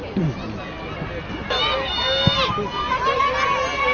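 Voices of nearby spectators talking, getting busier about halfway through, with one sharp knock of a football being kicked about two and a half seconds in.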